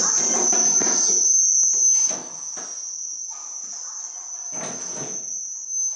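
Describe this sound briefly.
A steady high-pitched tone runs throughout.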